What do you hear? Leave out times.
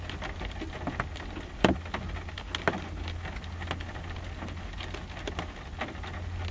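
Light rain falling on a car windshield: a steady hiss with many irregular single drop taps, some louder than others, over a steady low hum.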